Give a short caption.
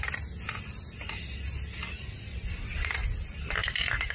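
Irregular clicks and taps from handling an aerosol spray-paint can at a truck grille, over a faint high hiss.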